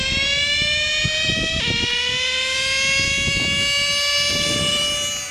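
Small nitro-fuelled glow engine of a radio-controlled car running at high revs with no muffler: a loud, high-pitched buzzing whine. Its pitch climbs steadily, drops abruptly about one and a half seconds in, climbs again, and the sound fades a little near the end.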